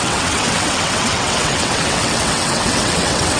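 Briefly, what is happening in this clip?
Steady rush of a river running over rocks and sand to the sea, mixed with ocean surf washing in, the sound swelling louder now and then.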